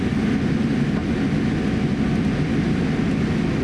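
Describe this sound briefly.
Steady low rumble inside the cabin of a Boeing 787-8 airliner taxiing after landing: its Rolls-Royce Trent 1000 engines running at taxi power and the aircraft rolling along the taxiway.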